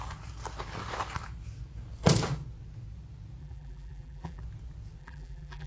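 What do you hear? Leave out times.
Zippered plastic pencil case being handled.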